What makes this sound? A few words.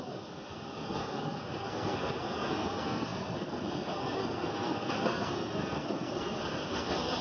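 freight train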